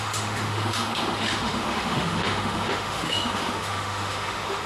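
Eating at a table: forks and knives making light clicks and scrapes on plates, with chewing, over a steady low hum.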